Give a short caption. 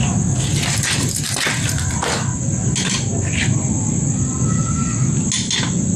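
Hand tools knocking and clinking against a diesel engine block while bolts are worked with a ratchet and T-handle wrench: irregular sharp metal knocks.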